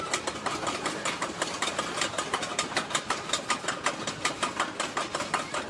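Roller coaster train clattering along its track: a steady run of quick, sharp clicks, about five or six a second.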